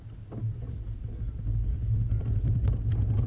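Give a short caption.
Steady low rumble of a boat being towed on a trailer at road speed, with air rushing past and many sharp rattles and knocks from the boat and trailer over the road.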